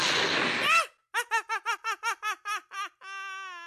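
A man doing a Heath Ledger-style Joker voice, laughing: a run of quick, short 'ha's, about five a second, ending in one long held 'haaa' that falls slightly in pitch. The first second of laughter sits over a loud burst of noise.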